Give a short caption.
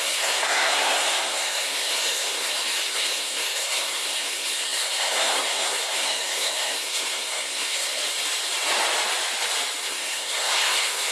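TIG welding arc on a pipe joint, hissing steadily and swelling now and then as the torch and filler wire work the puddle.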